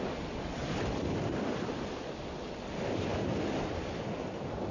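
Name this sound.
water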